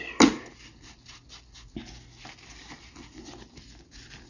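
1990 Bowman baseball cards being handled and flipped through by hand: a sharp snap about half a second in, then soft paper rustling and light clicks as the cards slide over one another.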